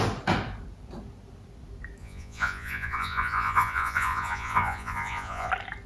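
Green tea poured from a teapot into a porcelain teacup: a thin stream splashing and filling the cup for about three seconds, starting a couple of seconds in. A few soft knocks come at the very start and again near the end.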